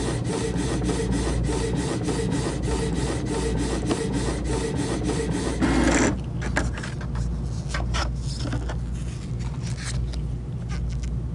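Canon inkjet printer printing a photo: a steady mechanical run of rapid, regular strokes, about five a second, that ends after a brief louder whir about six seconds in. After that it is quieter, with a few faint clicks.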